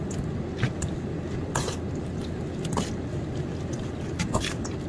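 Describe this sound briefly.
Metal spoon tossing seasoned soybean sprouts in a stainless steel bowl.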